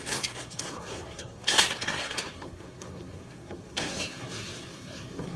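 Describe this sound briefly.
Lit charcoal briquettes tumbling out of a metal chimney starter onto a grill's charcoal grate, clinking and rattling, with the metal chimney scraping and knocking against the grill. The clatter is irregular and comes in louder spells.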